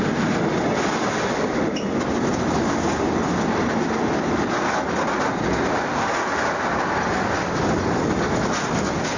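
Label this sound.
freight train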